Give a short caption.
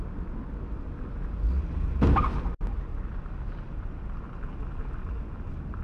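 Steady low rumble of street traffic heard through an outdoor camera microphone.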